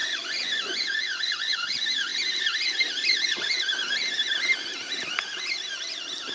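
Birds singing in chorus: many overlapping high, warbling calls that slide up and down in pitch without a break.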